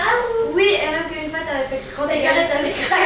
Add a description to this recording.
Projet ado : Dans la cuisine ils préparent le repas de la soirée ado. Dans le cadre de l’appel à projet culturel du Parc naturel régional des Ballons des Vosges “Mon village et l’artiste”